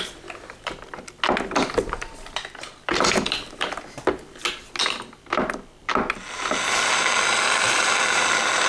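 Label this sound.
rolling mill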